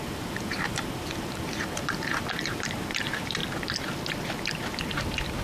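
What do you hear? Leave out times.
A long-tailed (java) macaque eating soft soup.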